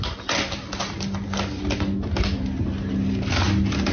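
Vinyl wrap film being lifted and stretched over a car hood, crackling with irregular small clicks as the adhesive lets go of the paint, with two louder snaps, about half a second in and near the end. A low steady hum comes in about a second in.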